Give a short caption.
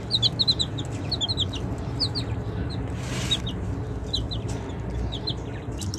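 Baby chicks peeping: many short, high, downward-slurred peeps in quick clusters of two or three, over a steady low background rumble.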